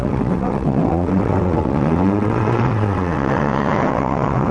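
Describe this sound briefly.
Renault Clio 16S car engine being revved in repeated blips, its pitch rising and falling.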